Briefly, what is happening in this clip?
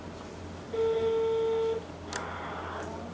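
Telephone ringback tone from a mobile phone held to the ear.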